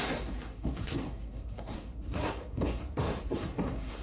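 A cardboard shipping box being torn open by hand, its packing tape and flaps ripping. There is a loud rip at the very start, then a string of shorter tearing and scraping strokes.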